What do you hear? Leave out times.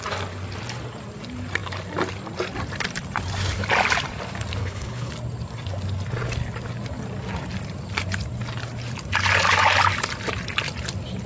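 Bare hands digging and scooping in wet mud and muddy water: irregular wet squelches and splashes.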